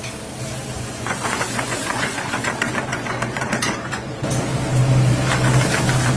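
Steel spoon stirring spinach purée and paneer in a steel pan, with repeated metal-on-metal scrapes starting about a second in. Under it a steady low machine hum gets louder about halfway through.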